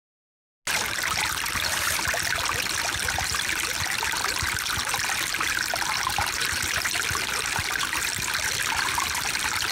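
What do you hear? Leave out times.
A small creek trickling over a tiny waterfall.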